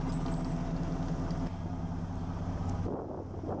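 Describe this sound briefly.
An engine idling steadily, a constant low hum.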